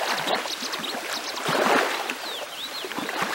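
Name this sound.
lake waves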